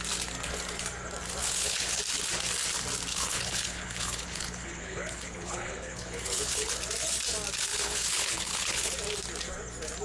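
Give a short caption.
Foil trading-card pack wrappers crinkling and tearing as packs are ripped open and the cards handled, in irregular rustling spells that come and go, over a steady low hum.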